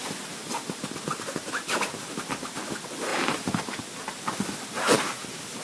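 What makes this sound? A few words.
dog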